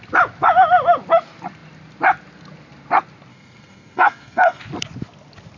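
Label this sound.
dog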